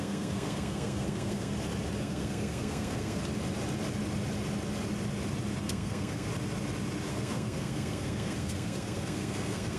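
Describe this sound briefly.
Steady engine hum and road noise inside a car cruising at constant speed on a highway.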